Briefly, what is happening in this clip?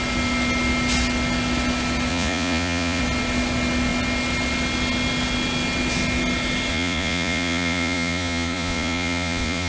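Mil Mi-171E helicopter's twin turboshaft engines and rotor running, a steady drone with a few held whining tones.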